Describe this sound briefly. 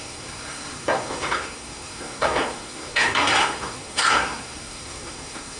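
A handful of scattered knocks and clanks from a metal scaffold tower being climbed.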